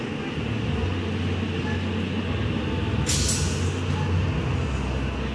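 Heavy vehicle engine running steadily in street traffic, with a short hiss a little past halfway.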